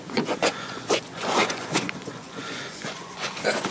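Handling noises: scattered light clicks and knocks, with rustling of the plastic bags packed in the car.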